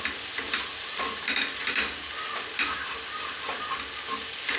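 A spatula stirring and scraping onion-tomato masala around a stainless steel pressure cooker, with irregular scraping strokes over a steady sizzle of the frying masala. The tomatoes are being sautéed into the spiced onion base until they cook down.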